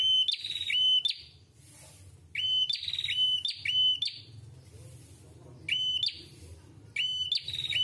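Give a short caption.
Ashy tailorbird (prenjak kepala merah) singing.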